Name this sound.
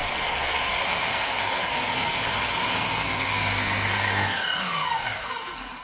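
circular saw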